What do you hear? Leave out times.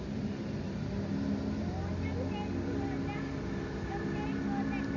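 Outboard motor of a small boat running steadily on the flooded river, a low even engine hum.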